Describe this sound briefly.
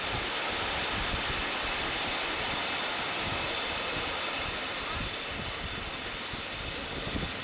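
Rhaetian Railway train running, heard from an open carriage window: wheels rumbling on the track with wind buffeting the microphone.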